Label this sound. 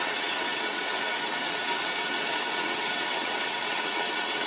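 lathe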